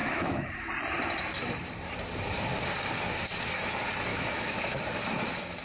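Heavy demolition machine's engine running as it pushes down a concrete wall, a steady mechanical noise mixed with breaking masonry.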